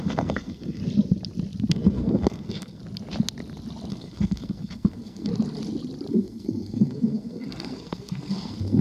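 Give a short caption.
Water noise heard through a camera microphone held underwater.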